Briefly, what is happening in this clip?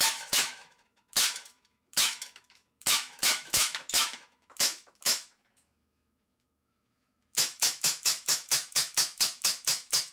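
Umarex Smith & Wesson 586 CO2 pellet revolver with a 6-inch barrel firing at a tin can: about a dozen sharp cracks at an uneven pace.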